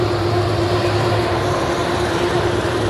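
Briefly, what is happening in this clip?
Heavy diesel trucks' engines running, hauling a heavy load: a loud, steady drone with a constant hum.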